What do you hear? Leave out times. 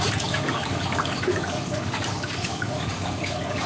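Water trickling.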